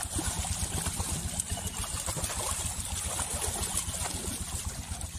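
Water splashing and churning as a crowded net of fish thrashes at the surface, a dense run of quick splashes.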